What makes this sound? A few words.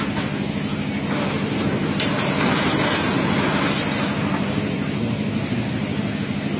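floodwater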